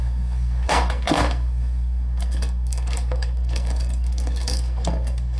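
Clicks and snaps of a lipstick case and makeup packaging being handled: a light click, then two sharper snaps about a second and a half and one and a half seconds in, followed by a run of lighter ticks and rustles. A steady low hum runs underneath.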